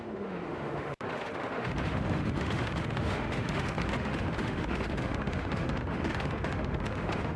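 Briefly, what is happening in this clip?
BMW Z4 E85 3.0i's 3.0-litre straight-six, its backbox deleted, revving hard as the car accelerates from a standstill.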